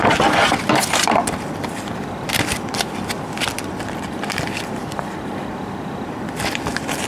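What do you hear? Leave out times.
Clear plastic packaging crinkling and crackling as it is handled.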